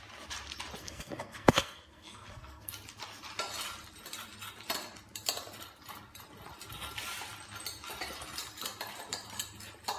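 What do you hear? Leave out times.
Several dogs eating together from one pink plastic food bowl, the bowl and kibble clinking and knocking against the floor as they jostle.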